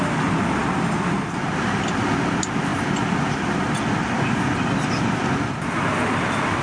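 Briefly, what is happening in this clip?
Steady rushing cabin noise of an Airbus A320 in flight, the airflow and engine noise heard from a passenger seat, with a few brief dips in level.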